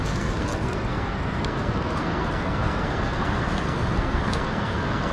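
Steady rushing of a fast river over rocks, an even wash of water noise with a few faint ticks on top.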